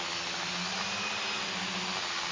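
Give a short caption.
Maytag Satellite vacuum cleaner running while vacuuming.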